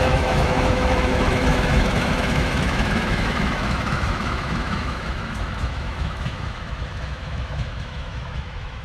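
Electric commuter train running past along the track and moving away, its steady noise fading out gradually.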